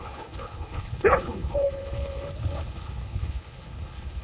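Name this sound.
dog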